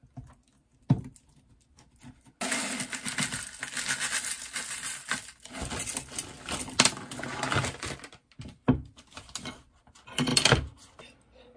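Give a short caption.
Food-prep handling sounds: scattered clicks and knocks of a spoon and containers against a glass mug.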